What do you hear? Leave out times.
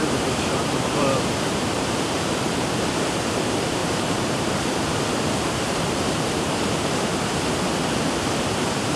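Steady rush of a waterfall.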